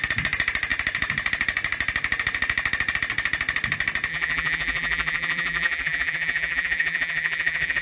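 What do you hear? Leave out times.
Battery-operated toy drummer doll beating its plastic toy drum, a fast continuous rattling clatter.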